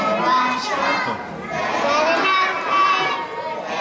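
Several young children's high-pitched voices, overlapping and continuous.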